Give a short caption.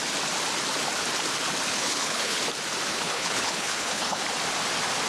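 Mountain torrent, the Tordino, rushing over rocks close by while running high with a lot of water.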